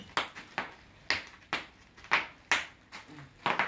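Bubble wrap bubbles popping one after another under a child's hands and knees: about eight sharp, separate pops, roughly two a second at an uneven pace.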